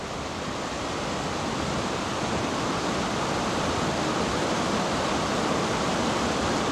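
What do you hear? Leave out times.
Mountain stream rushing through whitewater rapids over boulders.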